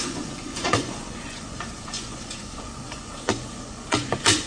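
A few scattered sharp clicks and knocks over a low steady room hum, the loudest two close together about four seconds in.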